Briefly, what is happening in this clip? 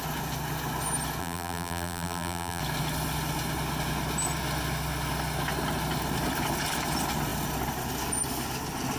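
Bulldozer's diesel engine running continuously at work, a steady low drone that swells and eases slightly with load.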